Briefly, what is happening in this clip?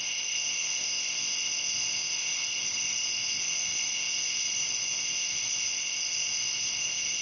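A night chorus of crickets and katydids (cha-chas): a steady, continuous trilling in several high pitches.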